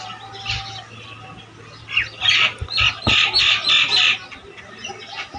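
Rain quail calling: a quick run of about seven sharp, evenly spaced notes, high-pitched, lasting about two seconds near the middle, with fainter chirps before it.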